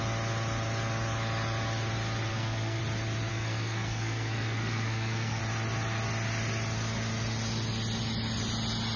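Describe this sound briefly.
Engine-driven inflator fan running steadily, blowing air into a hot-air balloon envelope during inflation, with the balloon's propane burner firing into the envelope's mouth.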